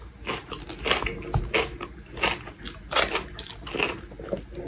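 Someone biting and chewing raw cucumber: a string of faint, crisp crunches at an uneven pace, about two a second.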